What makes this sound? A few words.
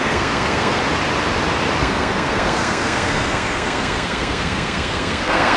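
river rapids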